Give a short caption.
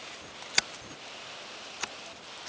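Large hand shears snipping western thuja foliage: a run of about eight short, crisp cuts at an uneven pace.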